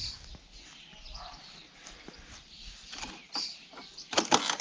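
A quick burst of clicks and rattles about four and a half seconds in, as hands work the pull cord of a Ryobi petrol lawnmower's recoil starter up into place, with a few lighter clicks of handling before it.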